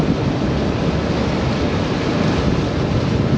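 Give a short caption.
Wind buffeting the microphone and water rushing past a pontoon boat running at speed, with its Suzuki outboard motor driving underneath.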